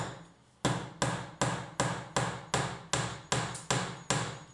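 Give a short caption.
Small hammer striking a nail at the hinge edge of a door.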